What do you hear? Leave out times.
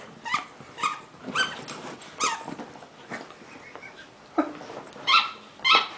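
A corgi making short, high-pitched squeaky yips and whines while mouthing a person's finger in play.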